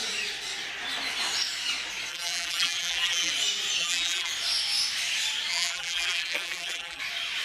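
Dense, steady chatter of many birds, a mass of overlapping high chirps and squeals.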